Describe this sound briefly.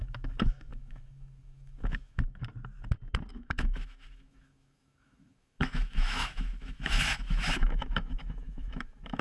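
Irregular knocks, thuds and scrapes from footsteps and from handling a camera carried with a Nerf blaster, over a low rumble.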